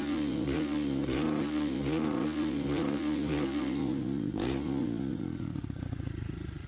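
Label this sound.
dirt bike engine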